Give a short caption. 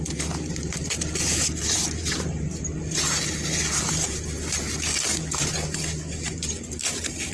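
Corn husks and leaves rustling and crackling as ears of corn are handled and picked from the stalks, with irregular sharp snaps and tearing sounds.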